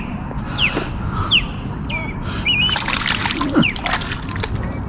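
A small trout splashing at the surface as it is scooped into a landing net, with a sharp knock from the net nearly four seconds in as the loudest moment. Through the first three seconds a bird gives short falling chirps, about two a second.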